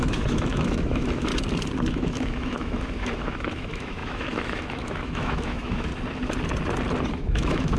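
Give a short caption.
Mountain bike rolling down a dirt forest singletrack, the tyres rumbling over dirt and roots, with frequent knocks and rattles from the bike over bumps.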